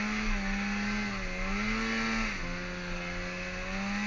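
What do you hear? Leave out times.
Polaris mountain snowmobile's two-stroke engine running under the rider.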